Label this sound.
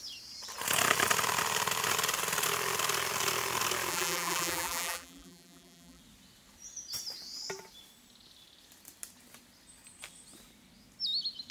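chainsaw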